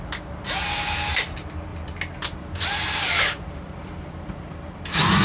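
DeWalt cordless drill/driver driving screws into a plywood template. It gives two short bursts, each rising and falling in pitch, then a longer, louder steady run near the end.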